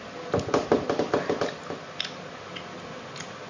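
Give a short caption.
A young macaque chewing food noisily, its mouth making short wet clicks.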